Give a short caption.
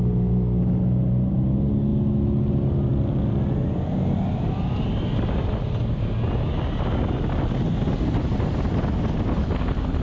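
Motorcycle engine pulling away and accelerating.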